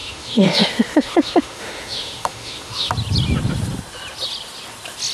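Birds chirping in the background, with a quick run of about five short pitched calls about half a second in and a low rustle near the middle.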